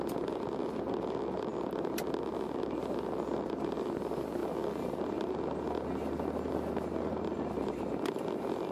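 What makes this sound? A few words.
car interior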